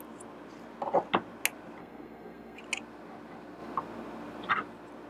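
Scissors snipping a folded strip of paper into small pieces: a scattering of quiet, short snips and clicks.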